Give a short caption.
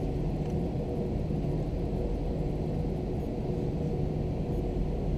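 Steady low rumble inside the cabin of an Airbus A321 taxiing on the ground, with a couple of steady hums over it and a few faint clicks.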